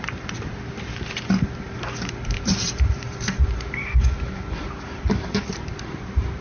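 Four-week-old kittens scampering and scuffling on carpet and towels: light pattering of paws and rustling, with scattered low thumps, the loudest a little before four and a half seconds in. One short, faint squeak a little after three and a half seconds in.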